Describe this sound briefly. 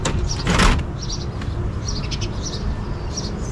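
A camper's screen door being handled.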